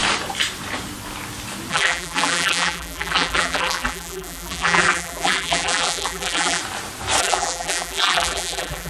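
Irregular rustling and scraping of potting soil and plastic as a plant is worked out of a black plastic nursery pot over a plastic tray, with a few sharp knocks of the pot.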